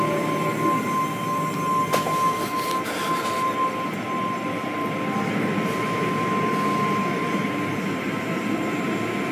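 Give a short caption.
Automatic car wash heard from inside the car: cloth strips and spinning brushes scrub and slap over the car with water spraying on the glass, over a steady machinery noise with a high whine.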